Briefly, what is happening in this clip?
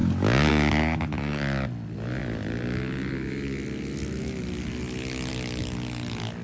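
Several small pit bike and dirt bike engines revving up and down as they race. Their pitches rise and fall with the throttle and gear changes, often overlapping.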